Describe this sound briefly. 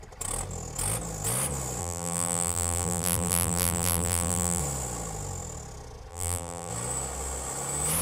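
Mitsubishi Canter drag truck's engine revved repeatedly through its new exhaust.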